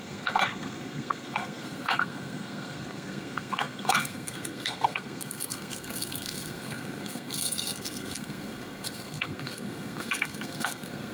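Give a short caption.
Clear plastic snap-lid boxes being handled and opened, and bubble wrap crinkling in the hands.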